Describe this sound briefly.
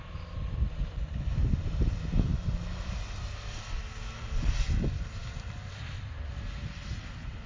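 A Subaru Outback wagon's engine revving up and down as the car slides through snow on a rallycross course; the engine sounds rough. Heavy wind rumble on the microphone runs underneath.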